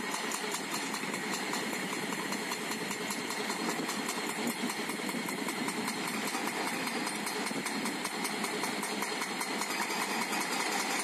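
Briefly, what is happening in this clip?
Hydraulic rotary drum cutter on a crawler excavator grinding into a rock face, a dense, continuous rattling grind over the excavator's diesel engine running steadily under load.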